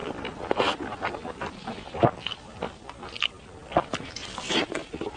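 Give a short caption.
Wet sucking, slurping and lip-smacking as a person gnaws and sucks marrow and sauce from a braised beef bone, in irregular short bursts with small clicks.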